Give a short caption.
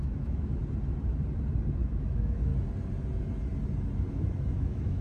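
A 1993 Suzuki Carry mini truck cruising on a paved road, heard from inside the cab: the steady rumble of its 650 cc three-cylinder engine mixed with tyre and road noise.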